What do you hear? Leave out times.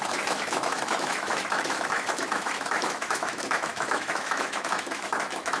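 Audience applause.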